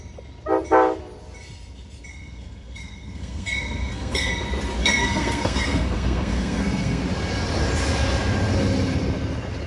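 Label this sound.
passenger train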